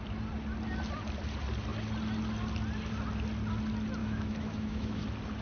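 Steady low hum of a distant boat engine across open water, over the soft wash of sea water lapping at shoreline rocks. Faint short chirping calls come and go on top.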